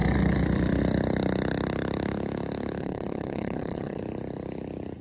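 Small single-cylinder minibike engines running steadily, fading gradually, then cutting off abruptly near the end.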